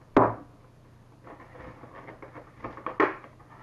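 Hot sauce bottles and their black plastic clamshell tray being handled. There is a sharp knock near the start, quiet rustling and handling after it, and another sharp click near the end.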